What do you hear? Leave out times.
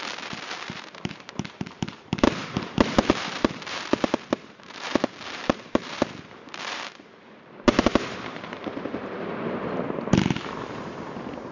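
A 235-shot consumer firework cake firing.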